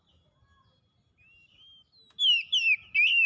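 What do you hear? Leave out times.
Oriental magpie-robin singing.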